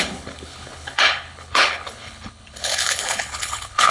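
Clear plastic storage box being opened and bubble wrap crinkling as it is handled: three sharp plastic clicks, two close together about a second in and one near the end, with a stretch of crinkling rustle between them.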